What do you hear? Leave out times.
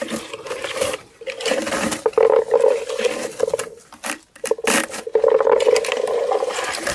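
Hand-held berry-picking comb raked again and again through bilberry bushes: a dense, irregular rustling and rattling of tines, stems, leaves and berries.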